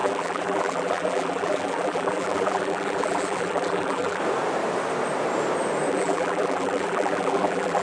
Gotska Sandön, Sweden - Forest by the light house in Gotska Sandön
A set of recordings made in one autumn morning during a work stay in the northwest coast of the uninhabited island of Gotska Sandön, to the east of Gotland, Sweden. Recorded with a Sanken CSS-5, Sound devices 442 + Zoom H4n.
Most of the tracks are raw with slight level and EQ corrective adjustments, while a few others have extra little processing.